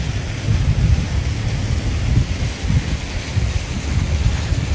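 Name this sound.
fountain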